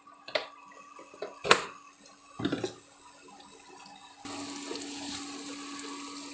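A few sharp clinks of a utensil against the metal pressure cooker, then a steady rush of running water starts abruptly about four and a half seconds in.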